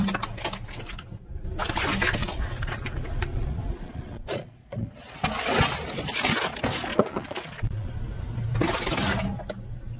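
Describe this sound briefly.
Car tyre slowly rolling over objects and crushing them one after another: repeated crackling and crunching of breaking plastic and cardboard, in about eight separate bouts, over the low hum of the car's engine.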